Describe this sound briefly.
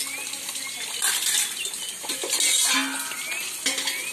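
Stainless steel pots, bowls and plates being hand-washed: scattered clanks and scraping as they are scrubbed, knocked together and set down.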